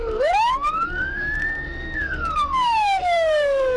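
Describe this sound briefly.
Police car siren in a slow wail.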